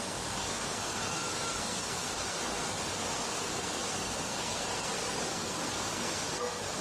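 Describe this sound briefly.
Steady, even rushing noise.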